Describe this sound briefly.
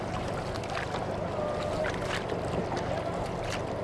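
Harbour water ambience around small boats: water lapping and splashing against hulls, with scattered knocks and distant voices calling.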